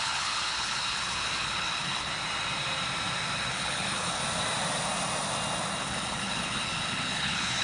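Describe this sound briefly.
F-22 Raptor and F-35A Lightning II fighter jets taxiing at low power.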